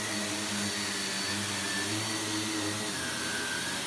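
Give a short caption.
Upright bagless vacuum cleaner running as it is pushed over a rug: a steady rush of air with a motor whine that wavers slightly up and down in pitch.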